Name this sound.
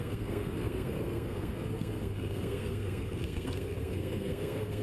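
car engine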